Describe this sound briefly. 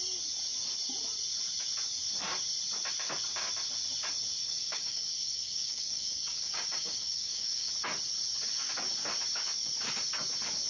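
Steady, shrill chorus of insects calling together.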